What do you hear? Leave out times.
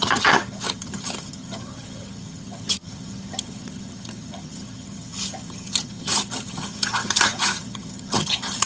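Hands squishing, stretching and poking a soft fluffy slime in a plastic tub, making irregular clicks and pops.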